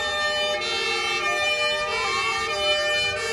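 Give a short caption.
Several fire engine sirens sounding at once.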